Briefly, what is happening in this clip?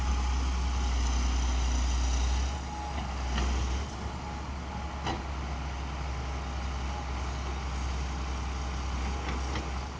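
John Deere 330LC excavator running and working its hydraulics at a distance, a steady diesel rumble with a constant whine.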